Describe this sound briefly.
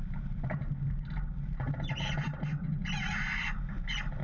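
Wind buffeting the microphone and the sea rushing and splashing along the hull of a sailing yacht heeled over in rough water, with spray slapping in irregular bursts.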